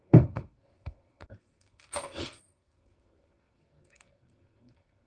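A knock as a glass bottle is set down on a stone countertop, then a few light clicks and, a little over one and a half seconds in, a brief tearing crackle from handling, with faint clicks after.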